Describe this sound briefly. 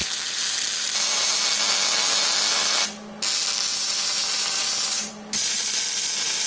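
MIG welder tacking a square steel tube to a steel plate.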